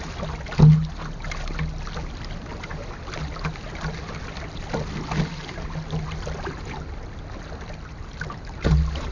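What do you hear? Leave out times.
Canoe paddling down a river: a steady wash of moving water with irregular knocks and splashes from the paddle and hull.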